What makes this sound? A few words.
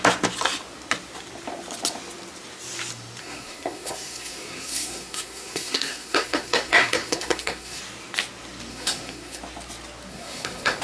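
ink stamp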